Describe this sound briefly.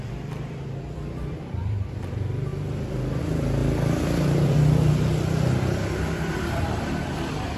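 A motor vehicle passing by.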